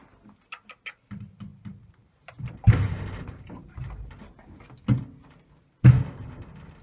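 A horse's hooves stepping onto a rubber-matted trailer ramp: a few light clicks, then three heavy hollow thuds, the first about two and a half seconds in and two more near the end.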